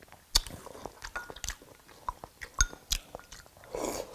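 Chopsticks clicking and clinking against a ceramic bowl a few times, then soup being slurped from the bowl near the end.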